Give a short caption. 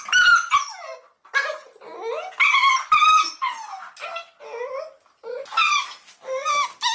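Puppies whining and yelping over and over in high cries that rise and fall in pitch, the distressed cries of a puppy caught in rough play with its littermates and mother.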